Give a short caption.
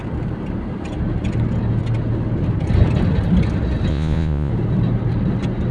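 Car engine and road noise heard from a moving car in city traffic, a steady low hum.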